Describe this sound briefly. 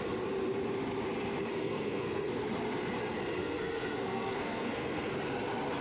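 KRL Commuter Line electric train passing close by.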